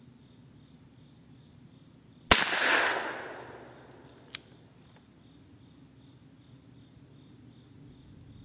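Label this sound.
revolver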